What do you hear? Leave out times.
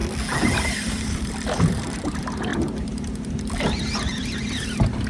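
Steady hum of a boat's engine aboard at sea, with wind and water noise and a few faint high squeaks.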